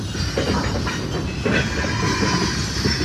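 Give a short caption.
A slow freight train of flatcars rolls past. The steel wheels click and knock over the rail joints, and short high-pitched wheel squeals come and go over a steady rolling rumble.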